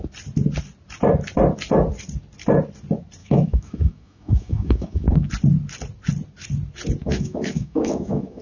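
Knife slicing a peeled banana into small rounds, the pieces dropping into a glass bowl: a faint, irregular run of soft clicks and taps.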